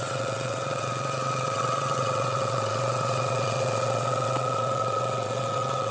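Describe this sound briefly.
Old electric air compressor running: the motor driving a belt-driven piston pump on a horizontal tank, a steady loud mechanical hum.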